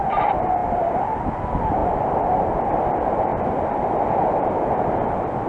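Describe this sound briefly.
Wind rushing over the microphone of a paraglider in flight, a steady loud rumble.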